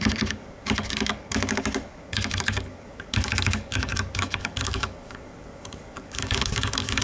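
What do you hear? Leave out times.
Typing on a Ducky One 2 Mini mechanical keyboard with Cherry MX Red linear switches.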